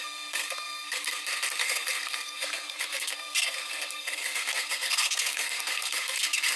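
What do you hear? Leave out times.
Industrial sewing machine stitching a toe cap onto a leather boot: the needle clatters rapidly over a steady motor hum.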